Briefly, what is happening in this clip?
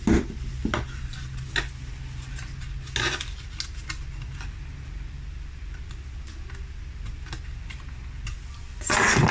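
Cardstock being handled and pressed together, with small plastic clothespin clips set on the glued corners of a paper box lid.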